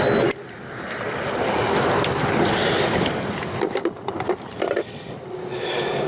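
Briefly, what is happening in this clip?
Strong wind buffeting the microphone on a small fishing boat, with water lapping at the hull, in a steady rushing noise broken by several abrupt cuts.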